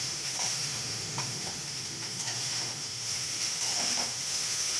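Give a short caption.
Noodles sizzling as they are stir-fried in an aluminium wok on a gas stove, with a spatula scraping and knocking against the pan now and then.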